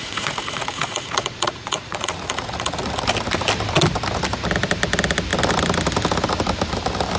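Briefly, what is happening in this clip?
Giant bamboo culms creaking and rubbing against each other as they sway in the wind.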